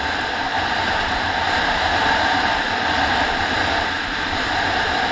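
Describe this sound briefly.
Wind rushing over the camera microphone together with the scrape of sliding fast over packed snow while going down a ski slope, with a few knocks early on.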